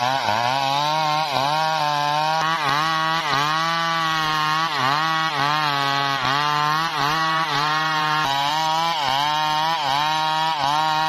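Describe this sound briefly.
Two-stroke Stihl chainsaw running under load, ripping through a teak log. Its engine pitch wavers constantly as the chain works through the wood.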